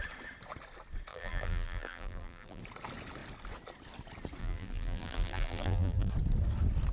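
A hooked spotted seatrout splashing at the surface beside a kayak and being scooped into a landing net, with knocks of handling against the hull; the splash rises about four and a half seconds in. Wind rumbles on the microphone underneath, growing louder near the end.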